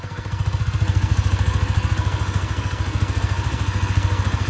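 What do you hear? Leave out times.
Honda CBR125R's single-cylinder four-stroke engine idling steadily.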